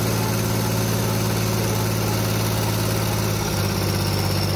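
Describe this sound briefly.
Cummins 330 marine diesel running after a cold start.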